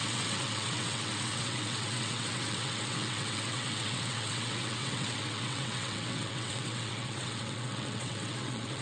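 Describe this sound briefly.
HO scale model double-stack train's well cars rolling steadily past on the track, a continuous rolling noise of small wheels on rail over a steady low hum.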